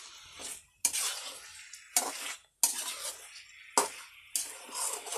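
Metal spatula stirring and scraping masala-coated chicken around a frying pan in irregular strokes, roughly one a second, over a light sizzle of frying.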